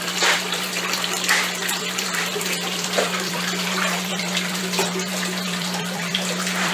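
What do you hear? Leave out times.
Water splashing and bubbling steadily into an aquaponics sump tank, over a steady low hum. A few faint knocks come through now and then.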